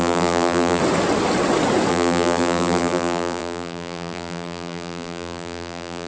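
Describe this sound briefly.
A small mountain stream rushing and splashing over mossy rocks, close and steady.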